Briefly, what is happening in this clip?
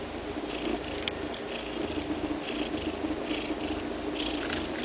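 Neva Masquerade Siberian mother cat purring steadily while nursing her newborn kittens.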